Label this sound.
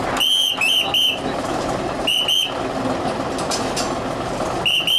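whistle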